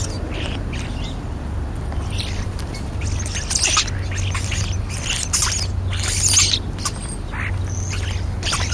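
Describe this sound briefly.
A small flock of European starlings calling while feeding on the ground.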